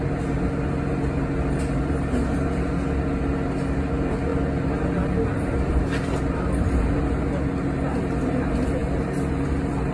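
Cabin noise aboard a Yutong ZK6128BEVG battery-electric bus: a steady hum with several held low tones over a constant haze.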